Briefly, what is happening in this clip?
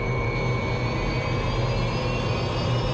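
Jet engine of a military jet trainer heard from inside the cockpit on the takeoff roll: a steady, loud rumble and rush.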